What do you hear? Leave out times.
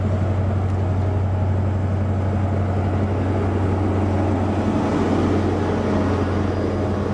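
Class 43 HST diesel power car moving through the station with a steady low engine drone.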